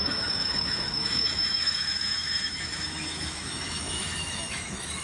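Passenger train coaches rolling past close by: a steady rumble of wheels on rail with high-pitched wheel squeal over it.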